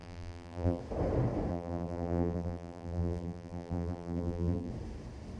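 Thunder from a severe thunderstorm: a sudden sharp crack about half a second in, then rumbling for about four seconds, dying away near the end.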